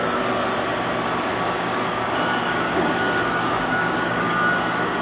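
A steady machine hum with a faint high whine over an even background rush, unchanging throughout.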